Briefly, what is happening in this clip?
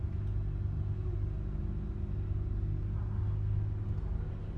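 Water taxi's engine running underway, a steady low rumble heard from inside the cabin.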